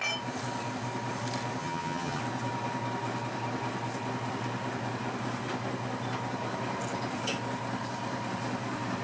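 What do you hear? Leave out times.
Class 14 diesel-hydraulic shunting locomotive running steadily at low speed, a low engine drone with a thin steady whine over it. Two sharp metallic clinks cut through.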